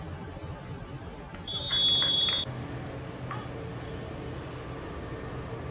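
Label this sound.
whistle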